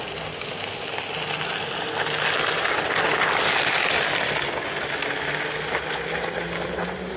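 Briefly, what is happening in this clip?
Distant PKP ET22 electric freight locomotive humming steadily as it approaches slowly, under a continuous high buzz of insects in the grass.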